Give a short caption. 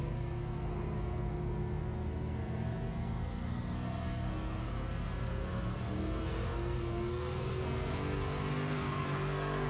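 A pickup truck's engine revving hard and held high during a burnout, with tyres squealing.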